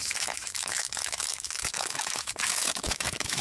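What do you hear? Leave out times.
Foil trading-card pack wrapper being torn open and crumpled.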